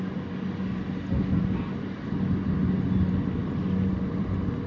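Diesel engines of a Kubota RT120 power tiller and a Kubota M6040SU tractor running, a steady low hum that gets a little louder about halfway through.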